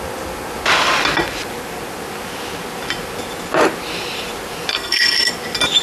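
A glass jam jar and a butter knife being handled over a china plate: a short scrape with small clicks about a second in, a sharp knock near four seconds, then a quick run of bright, ringing clinks of glass and metal on ceramic.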